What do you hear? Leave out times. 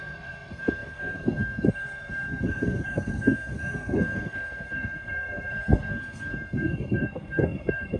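Long freight train's wheels clattering over the rail joints in irregular knocks that slowly fade as the train moves away. A steady high-pitched whine from the wheels on the rails runs beneath it.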